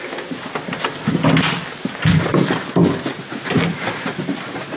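A border collie pushing through a door and scrambling across the floor: a run of irregular thuds, knocks and clicks, loudest in the middle.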